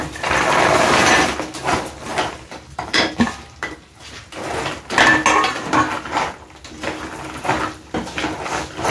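Fried shakkarpare pieces sliding off a plate into a kadhai of sugar syrup with a short rush, then a wooden spatula stirring them, knocking and scraping against the pan again and again.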